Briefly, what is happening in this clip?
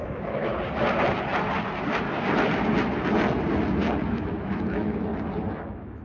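Fighter jet engine noise from a display flight: a loud rumble that builds into harsh crackling as the jet passes.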